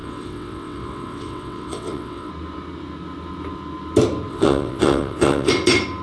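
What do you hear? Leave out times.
Blacksmith's hand hammer striking hot iron on an anvil.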